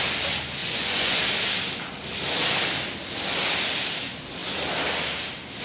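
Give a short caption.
A paint roller on an extension pole rolling wet paint across a ceiling.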